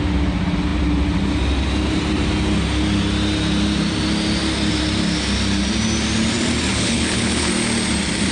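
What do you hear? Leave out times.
Big tractor-pull engines running steadily in the arena.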